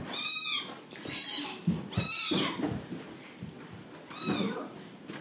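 Young kittens meowing: four short, high-pitched cries, the first three about a second apart and the last after a longer pause.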